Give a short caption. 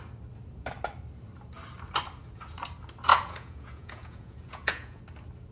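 Light, scattered metallic clicks and taps of a steel pick probing the wiring inside a toy robot's sheet-metal body, with the metal parts knocking as it is handled, in small clusters with quiet stretches between.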